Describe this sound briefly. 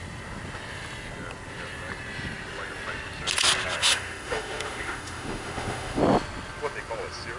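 Knocks and bumps of the camera being handled.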